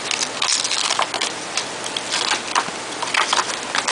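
Clear plastic stamp sheet and its plastic packet being handled: scattered light crinkles and clicks, with a few sharper clicks as the stamp is peeled off and pressed onto an acrylic block.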